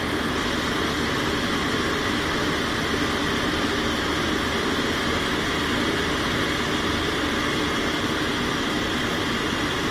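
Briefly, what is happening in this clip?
Steady noise of an aircraft in flight heard from inside the cockpit: engines and rushing air at an even level, with a few faint steady tones in it.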